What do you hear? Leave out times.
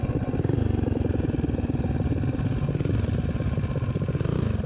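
Minibike's single-cylinder four-stroke engine running on the move, its pitch rising and falling with the throttle.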